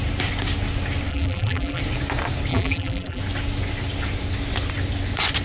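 A few faint, sharp clicks of a hand wire stripper being worked on a short wire, with a louder brief snap about five and a half seconds in, over a steady low hum.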